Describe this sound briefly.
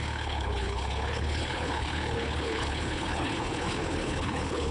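TAFE tractor's diesel engine running steadily as the tractor pulls a tillage implement through loose soil.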